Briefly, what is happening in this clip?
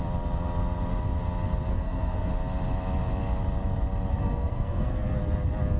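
Old underbone motorcycle's engine running at a steady cruise under the rider.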